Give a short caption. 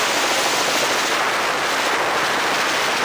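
Robinson R44 Raven II helicopter in flight, heard from a camera mounted outside the cabin: rotor and engine noise mixed with loud, steady wind rush on the microphone.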